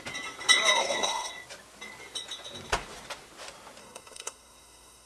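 Dishes being handled on a wooden bar top: a short clinking, ringing sound about half a second in, then a sharp click and a few light knocks as a plastic container is handled beside a glass jar mug.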